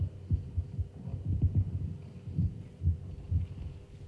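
Footsteps on a carpeted stage, heard as dull low thuds a few times a second, uneven in strength, over a faint steady electrical hum.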